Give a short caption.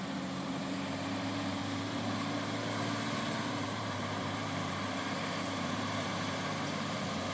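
Valtra T191 tractor's diesel engine running steadily under load while it drives a rear rotary tiller through wet paddy-field mud.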